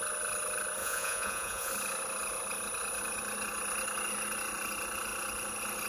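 Electric motor driven by a Mitsubishi FR-E800 frequency inverter, running with a steady electric hum and whine whose pitch edges up in the first few seconds as the drive speed is raised to 60 Hz. A short low bump near the end.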